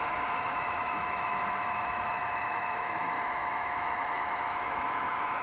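A steady mechanical whine made of several held tones over a hiss, which cuts off abruptly near the end.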